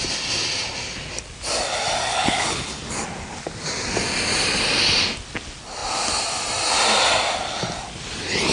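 A woman breathing slowly and audibly during a yoga flow: about five long, even breaths, each lasting a second or two, with short pauses between them.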